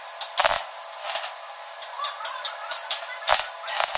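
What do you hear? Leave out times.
Stick arc welding on a steel frame: irregular sharp crackles and clicks from the arc, with a few louder metal knocks, about five of them, spread through.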